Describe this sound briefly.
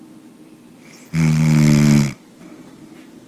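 A person snoring.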